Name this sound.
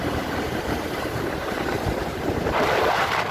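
motorcycle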